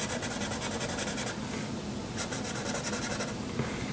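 A pen scratching across paper in two runs of quick back-and-forth strokes, with a short pause between them.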